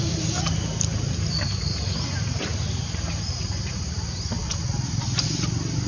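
Outdoor forest ambience: a steady high drone and a low rumble, with a few short chirps and a sharp click about a second in.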